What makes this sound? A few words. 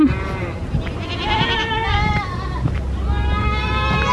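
goat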